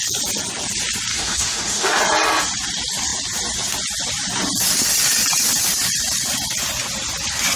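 Flank steak and a skillet of peppers and onions sizzling on a gas grill, a steady hiss with a brief louder rush about one and a half seconds in.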